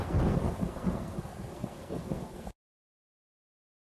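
A broad, rumbling noise that fades steadily, then cuts off abruptly to silence a little over halfway through.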